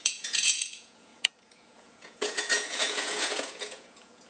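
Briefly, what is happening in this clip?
Peanut M&M's rattling and clinking as they are scooped with a quarter-cup measure and poured into a glass jar of peanuts.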